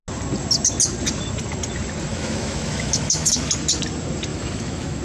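A brief dropout to silence, then steady outdoor background noise. Over it come two clusters of short, high-pitched animal chirps, about half a second in and again around three to three and a half seconds in.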